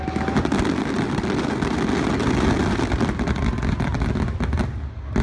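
Fireworks finale: a dense barrage of aerial bursts and crackling that merges into a continuous loud rumble, with a few separate sharp bangs near the end.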